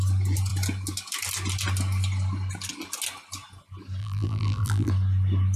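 Close-up chewing of a chocolate-covered hard biscuit (a Cadbury Sandwich Biscuit): a run of short, sharp, crackly crunches. A steady low electrical hum runs underneath and drops out briefly twice.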